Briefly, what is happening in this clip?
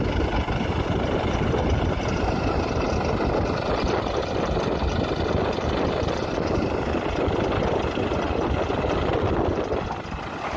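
Farm tractor engine running steadily while hitched to a Gaspardo seed drill.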